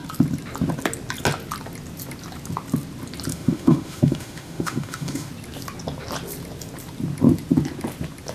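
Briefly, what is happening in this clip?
Mixed-breed dog gnawing a dental chew bone: irregular clicks and knocks of its teeth on the bone, coming in uneven clusters with short pauses.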